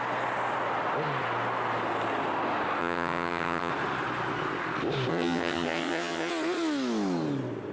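Kawasaki Z1000 inline-four motorcycle with an Arrow Race-Tech full exhaust system riding past. A steady rush of road noise gives way, about four and a half seconds in, to a wavering, rising engine note, which then falls steadily in pitch as the bike passes and pulls away.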